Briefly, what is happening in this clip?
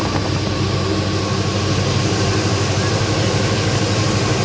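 Steady drone of a Diamond DA42 Twin Star's two propeller engines in flight, heard inside the cabin.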